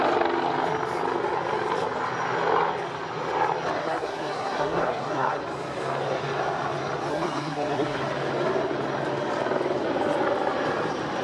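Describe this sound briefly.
Eurocopter Tiger attack helicopter flying a display, its rotor and twin turboshaft engines making a steady drone that swells and eases a little as it manoeuvres.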